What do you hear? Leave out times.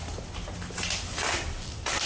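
Plastic wrapping and bubble wrap on a new bicycle crinkling and rustling in short, irregular bursts as it is pulled at to unwrap the bike.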